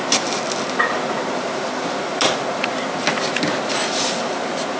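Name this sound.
cardboard handling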